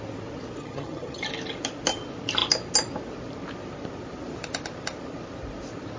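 A watercolour brush being rinsed in a glass water jar: a cluster of light clinks and taps about one and a half to three seconds in, and a few fainter ticks near five seconds, all very quiet.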